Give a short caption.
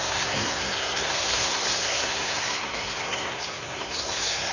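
Marinated chicken pieces dropped into hot oil in an iron kadai.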